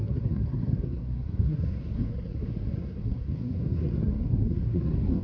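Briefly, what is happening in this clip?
HK 250 mini quadcopter's brushless motors and propellers whining in flight, the pitch rising and falling several times as the throttle is worked to hold the hover. A heavy low rumble of wind on the microphone runs underneath.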